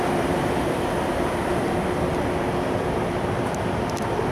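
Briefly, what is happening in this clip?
Large diesel engine of a heavy-haul truck idling steadily.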